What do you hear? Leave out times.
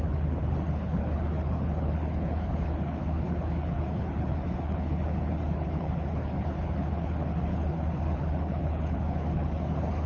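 Steady low rumble of a running vehicle, a constant droning hum with road-like noise that does not change.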